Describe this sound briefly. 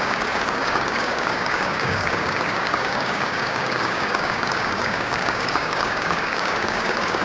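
Audience applauding in a concert hall.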